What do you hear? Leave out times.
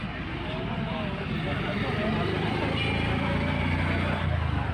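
Outdoor murmur of indistinct voices.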